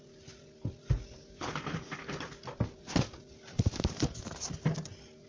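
Irregular knocks and thumps with rustling, as of things being handled and moved about in a small room, the sharpest knock about three seconds in.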